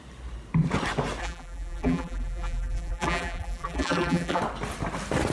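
Pages of a picture book being handled and turned: a few short knocks and rustles, the loudest about three and a half seconds in.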